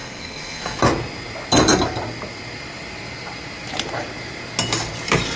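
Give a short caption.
Metal slotted spoon clinking and knocking against a stainless steel pot and a glass bowl while boiled vareniki are lifted out: a handful of sharp clinks.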